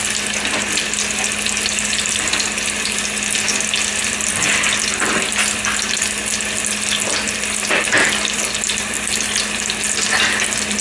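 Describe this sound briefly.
Ground-meat patties sizzling steadily in hot oil in a skillet, with a steady low hum underneath and a few short sharp knocks scattered through.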